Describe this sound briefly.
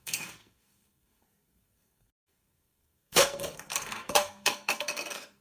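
Sharp plastic clicks and rattles from a Lego Technic rubber-band slingshot being handled and drawn.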